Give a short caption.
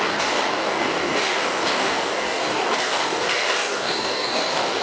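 R68 subway train running into an underground station and slowing to a stop: a steady rumble of the passing cars with repeated clacking over rail joints and brief high wheel squeals.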